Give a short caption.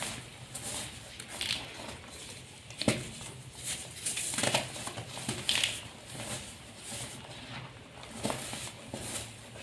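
Gloved hands squeezing, scooping and crumbling dyed gym chalk powder and soft chalk chunks: an irregular run of soft powdery crunches.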